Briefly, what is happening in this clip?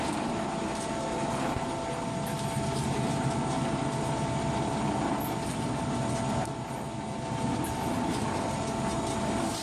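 Concrete mixer pump running steadily.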